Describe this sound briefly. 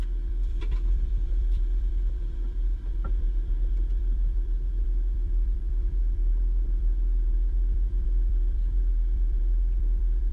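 Cabin of a DB Class 612 tilting diesel railcar under way: the steady low rumble of the underfloor diesel engines and running gear, with a steady hum over it and a few faint knocks from the track.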